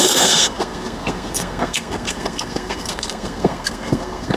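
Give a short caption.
Close-up eating sounds of a bowl of noodle soup.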